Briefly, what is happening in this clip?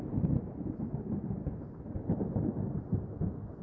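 Thunder.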